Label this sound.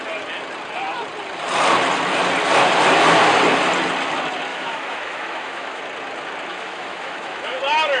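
car engine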